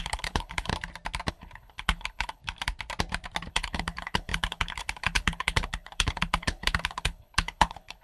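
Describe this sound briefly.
Continuous typing on a Boyi IK87 tenkeyless mechanical keyboard with stock Gateron Yellow linear switches, a steel plate with minimal dampening, and XDA-profile PBT keycaps.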